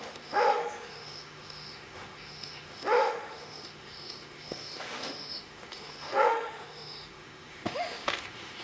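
A dog barking, four single barks spaced a few seconds apart, over a small bird's high chirps repeating about twice a second.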